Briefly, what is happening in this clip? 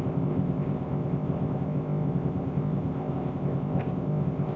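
Steady drone of an airliner cabin in flight, the engines and rushing air making an even, unbroken roar.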